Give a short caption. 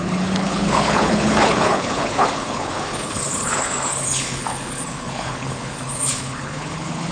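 Garbage truck working a stop: the engine runs steadily with a hydraulic hum in several steady tones while the Labrie Expert Helping Hand automated arm lifts and returns the cart.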